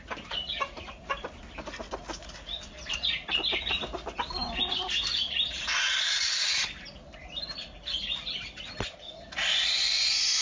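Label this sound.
bird wings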